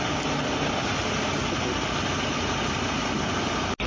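A vehicle engine idling steadily, an even low running hum with no change in speed.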